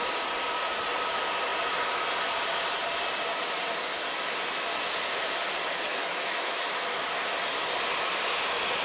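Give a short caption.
Steady whine of jet aircraft turbines: a loud, even hiss with several high steady tones over it.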